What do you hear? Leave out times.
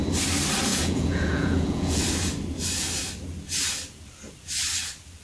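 Breath blown through a paper straw onto wet acrylic paint.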